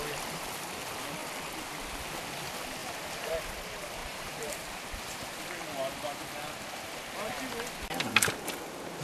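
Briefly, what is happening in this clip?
Shallow rocky creek flowing, a steady rush of water, with faint voices in the distance at times.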